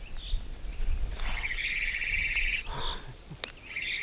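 Insects chirring in long steady buzzes, with wind rumbling on the microphone and a single sharp click about three and a half seconds in.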